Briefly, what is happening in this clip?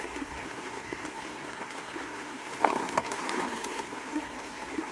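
Water rushing through a Keen Mini Max high banker, washing gravel over the grizzly bars and down the sluice matting.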